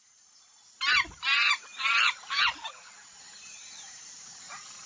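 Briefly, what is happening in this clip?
Monkey calling.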